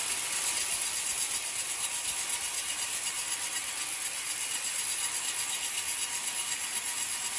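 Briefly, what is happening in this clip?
Homemade band sawmill running and sawing through an old coconut-palm log: a steady mechanical noise with a strong high hiss.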